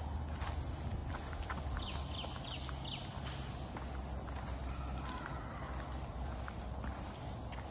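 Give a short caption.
A steady high-pitched insect drone.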